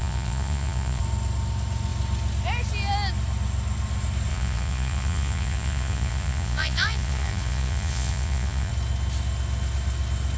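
Diesel locomotives of a freight train approaching, their engines a loud, steady low rumble. Two short sliding high calls rise above it, about two and a half and six and a half seconds in.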